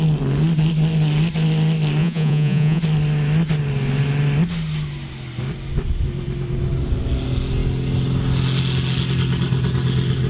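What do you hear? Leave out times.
Ford pulling tractors' diesel engines running hard under load on the weight sled.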